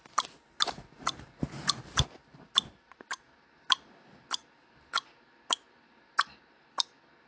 Sound effects > Human sounds and actions
Just clicking my tongue away.